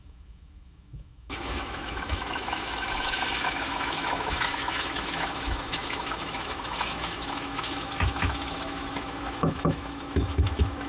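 Eggs being rapped against the rim of a ceramic bowl to crack them: sharp knocks in quick pairs in the second half. A steady background hum runs under them.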